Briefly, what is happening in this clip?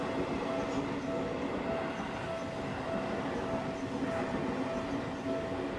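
Seibu Railway electric commuter train passing close over a level crossing, its wheels clattering on the rails with a few short high squeals, while the crossing's warning bell keeps ringing in a steady repeating ding.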